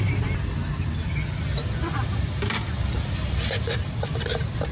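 Metal ladle knocking and scraping against a wok while noodles are stir-fried, a few sharp clanks from about halfway through, over a steady low rumble.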